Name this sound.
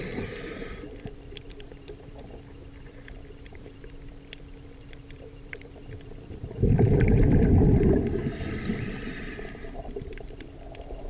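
scuba bubbles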